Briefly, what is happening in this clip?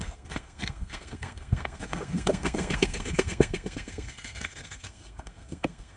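Hand tools digging earth.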